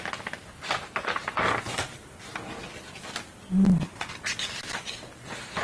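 Paper rustling and crinkling in quick, uneven bursts as the pages and inserted cards of a handmade paper journal are handled and turned, with a short hum of voice about four seconds in.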